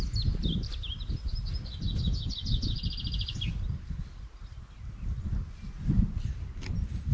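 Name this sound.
bird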